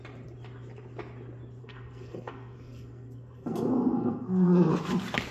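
Jack Russell Terrier puppy growling in two rough bursts about three seconds in, over faint ticks and shuffling from the puppies moving on the bedding.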